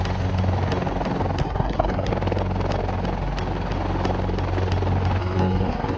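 V-22 Osprey tiltrotor in helicopter mode lifting off, its two proprotors beating in a fast, even thump over a steady rushing drone.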